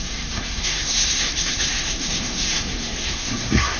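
Steady hiss and low rumble of background noise inside a stopped car's cabin.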